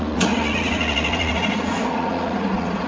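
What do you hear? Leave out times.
City traffic: vehicle engines running and tyres passing.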